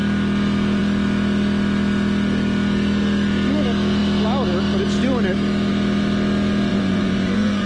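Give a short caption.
Firman W2000i inverter generator's engine running under the load of a 1500-watt space heater.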